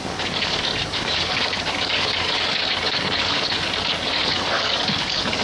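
Soft, dense crackling patter of many tiny irregular clicks over a low steady hum.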